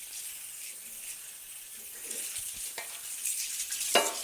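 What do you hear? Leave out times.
Kitchen faucet running into the sink while a tub of leftover foam is rinsed out, a steady hiss of water.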